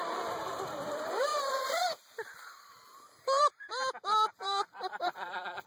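Traxxas Blast RC boat's 9-turn Leopard brushless motor running under throttle with a wavering pitch. The pitch rises, then the motor cuts off about two seconds in. About a second later comes a string of short, loud pitched blips, getting quicker near the end.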